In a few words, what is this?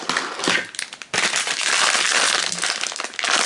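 foil bag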